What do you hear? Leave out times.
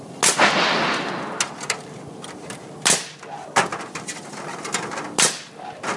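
Aluminum metal roof shingles being fastened down with clips: irregular sharp metallic strikes, some in quick clusters.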